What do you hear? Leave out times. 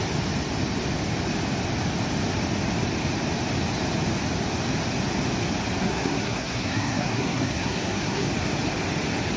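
Heavy surf stirred up by an approaching hurricane, breaking and washing ashore in a steady rush, with wind buffeting the microphone.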